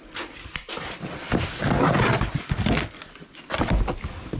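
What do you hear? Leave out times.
Cardboard boxes being shifted and handled in a small space: scraping, rustling and dull thunks of cartons knocking against each other.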